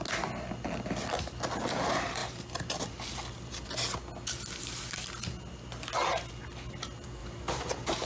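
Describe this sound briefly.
Cardboard Big Mac clamshell box being opened and handled on a table: a scattered series of short scrapes, rustles and clicks of paperboard.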